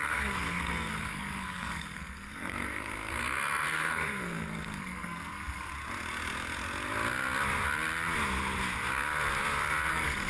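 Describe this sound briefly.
Kawasaki KX250F four-stroke single-cylinder motocross engine under way, revving up and dropping back over and over as it accelerates and shifts gear, with wind rush on the helmet-mounted camera.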